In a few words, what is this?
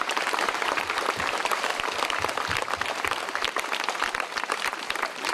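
crowd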